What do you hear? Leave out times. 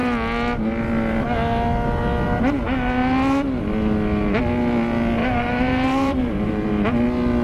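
Large sport motorcycle engine accelerating through the gears, heard from the rider's seat: the pitch climbs, drops back at each gear change.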